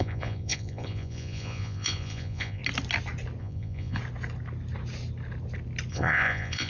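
Close-up chewing and mouth sounds of someone eating a bowl of instant noodles, with a few sharp clicks scattered through. About six seconds in there is one short voiced sound with a rising pitch.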